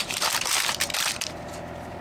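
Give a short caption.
Parchment paper crinkling and crackling as it is pressed and folded into a baking pan.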